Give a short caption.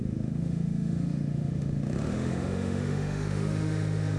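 ATV engines running, revving up and down in several stretches as the quads are ridden through mud, over a steady engine note that runs throughout.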